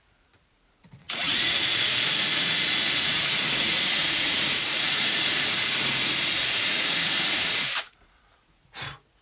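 DeWalt cordless drill spinning a sanding drum inside a hole in a plywood panel, sanding a too-snug hole wider. It starts about a second in, runs steadily with a brief dip midway, and stops about eight seconds in.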